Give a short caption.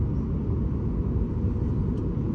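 Boeing 737 MAX 8 cabin noise heard from a window seat: the steady rumble of its CFM LEAP-1B engines and airflow, with a faint steady hum.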